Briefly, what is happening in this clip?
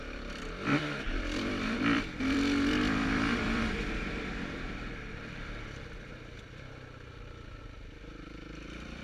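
Motocross bike's engine being ridden on a dirt track, revving up and easing off through the laps.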